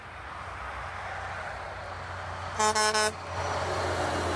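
Western Star 4964F dump truck's Hadley H00978 air horn giving one short toot of about half a second, broken twice, near the middle. Before and after it the truck's diesel engine and tyres are heard growing louder as it passes.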